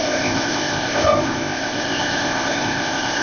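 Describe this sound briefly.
CNC router spindle running with a steady whine while its bit carves a floral relief into a wooden panel, the cutting noise rising and falling a little as the bit bites.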